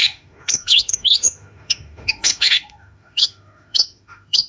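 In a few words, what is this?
shrike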